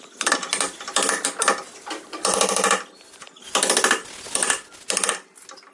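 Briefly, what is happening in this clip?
Electric drill boring into the wooden edge of a door in several bursts that stop and start, its motor holding a steady pitch.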